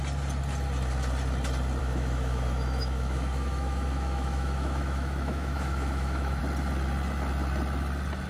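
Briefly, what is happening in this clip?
Heavy diesel engine of earthmoving equipment running steadily.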